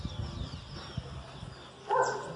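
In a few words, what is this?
dog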